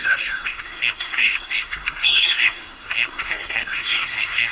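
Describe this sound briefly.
A flock of teal calling continuously: dense, overlapping high-pitched whistles and short calls, with a few brief lulls.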